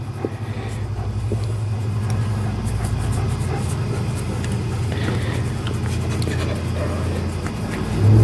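A dog panting, over a steady low hum.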